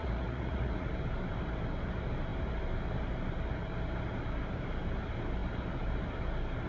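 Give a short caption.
Steady low rumbling background noise with a faint constant hum, unchanging throughout.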